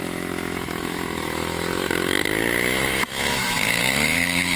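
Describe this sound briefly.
Dirt bike engine, heard from the bike itself, revving up and dropping off again and again as the throttle is worked on a trail.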